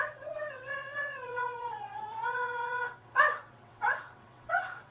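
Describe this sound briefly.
Siberian husky howling and 'talking'.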